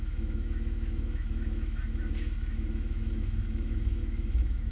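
Fire engine's diesel engine running at a steady speed, a low drone, with a deeper rumble growing louder near the end.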